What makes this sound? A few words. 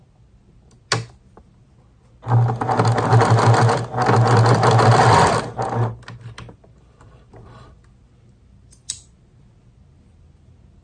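sewing machine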